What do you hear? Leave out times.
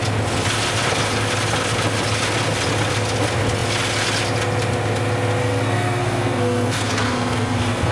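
Skid steer engine running steadily while its Sweepster hopper broom turns and sweeps gravel, with irregular clicks and crunches of stones over the engine note. The engine's pitch shifts slightly now and then.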